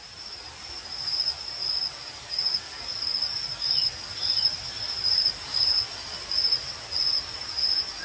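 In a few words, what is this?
cricket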